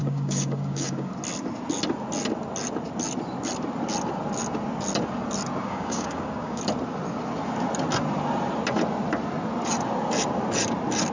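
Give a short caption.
Hand socket ratchet clicking in quick runs as it turns screws on the heater box, over a steady hum.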